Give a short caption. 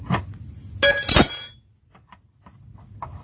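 Steel hand tool and bolt under a car: a few faint metal clicks.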